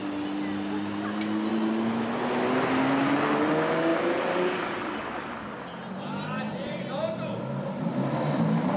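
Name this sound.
sports car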